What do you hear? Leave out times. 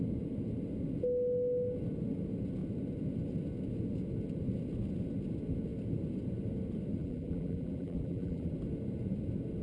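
Cabin noise of a Boeing 737-800 taxiing: the steady rumble of its CFM56 engines at low thrust and the rolling of the airframe, heard from a window seat over the wing.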